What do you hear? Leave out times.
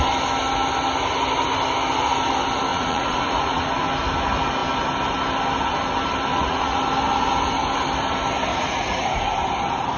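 Handheld hair dryer blowing steadily while drying a wet dog's coat.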